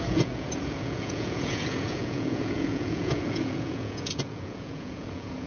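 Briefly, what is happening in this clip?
Metal clinks of a turbocharger and its heat-shield cover being handled and fitted.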